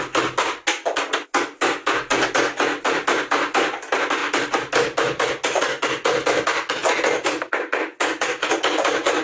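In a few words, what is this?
chisel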